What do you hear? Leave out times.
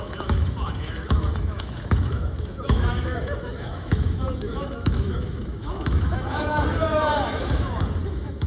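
A basketball bouncing repeatedly on a hardwood gym floor as it is dribbled, with indistinct shouting from players mixed in.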